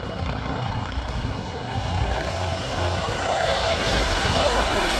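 Aircraft engine noise from a display flight, steady and growing louder as the aircraft approaches.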